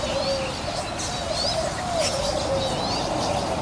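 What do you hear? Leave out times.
Doves cooing in repeated low phrases, with smaller birds chirping sharply and briefly above them.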